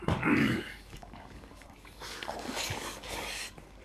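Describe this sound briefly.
Close-miked eating by hand: steady chewing, lip smacks and small wet clicks of rice and chicken being mouthed.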